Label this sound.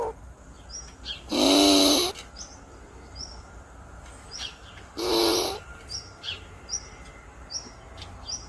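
squirrel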